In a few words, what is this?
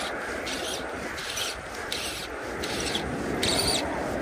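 river water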